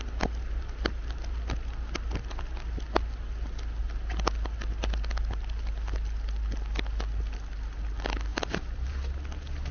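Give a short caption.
Rain falling, with many separate drops ticking sharply close by over a steady hiss and a constant low rumble.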